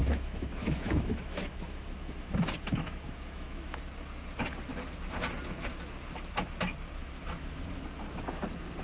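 Inside a car driving along a flooded street: a steady low rumble, with scattered sharp knocks and clicks at irregular moments.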